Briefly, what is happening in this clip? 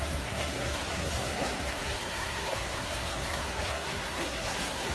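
Steady rain falling on a station platform and tracks.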